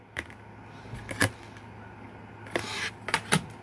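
Tarot cards being handled and set down on a tabletop: a few light taps and clicks, with a short rustling brush of cards near three seconds in, over a faint steady hum.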